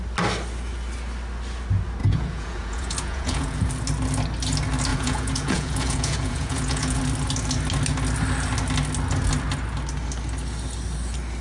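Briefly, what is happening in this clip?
Greaves wedge straight razor being honed on a wet 1.5K Shapton Pro water stone. The blade rubs with a soft wet hiss along the stone.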